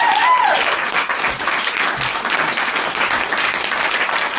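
Crowd applause, a dense run of clapping, with cheering voices in the first second; the applause drops a little in loudness about a second in and carries on steadily.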